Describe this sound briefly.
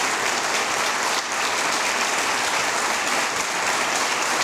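A large audience applauding, a dense, steady clapping that keeps up without a break.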